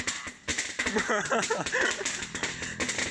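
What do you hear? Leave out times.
Firecrackers going off in rapid, irregular crackling pops.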